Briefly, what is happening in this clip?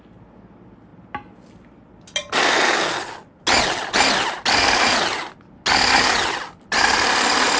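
Electric hand blender mixing cake batter in a glass bowl. After two light clicks, it starts in a few short on-off bursts.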